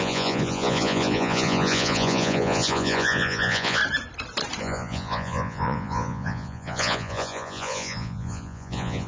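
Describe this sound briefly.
Belgian Malinois puppies playing with plastic bottles and a sack: steady crinkling, rattling and scuffling.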